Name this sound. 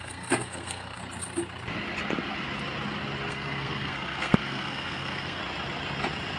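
tractor engine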